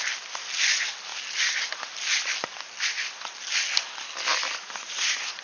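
A person's footsteps walking at a steady pace, soft swishing steps about every three-quarters of a second.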